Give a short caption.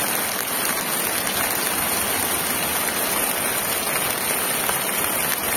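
Heavy rain pouring onto rock: a dense, steady hiss of countless drops splashing on wet stone.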